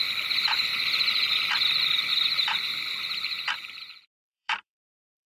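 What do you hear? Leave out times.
Frog chorus trilling steadily.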